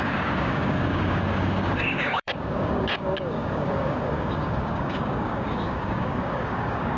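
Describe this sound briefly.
Street ambience: a steady hiss of road traffic from passing cars, with faint voices in the background.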